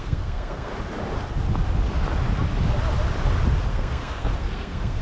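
Wind buffeting the microphone of a moving skier, a heavy, uneven rumble, over the steady hiss and scrape of skis sliding on packed snow.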